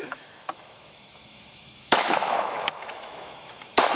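Two Glock pistol shots about two seconds apart, each a sharp crack followed by an echo that dies away over a second or so.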